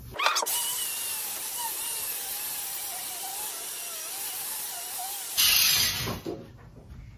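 Handheld power grinder stripping rust from a steel axe head: it starts about half a second in, runs with a high whine that wavers as it bites into the metal, and cuts off after about five seconds.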